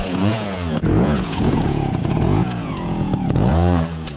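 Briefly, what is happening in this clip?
Beta trials motorcycle engine ticking over at low revs as the bike climbs over boulders, blipped into short sharp revs several times.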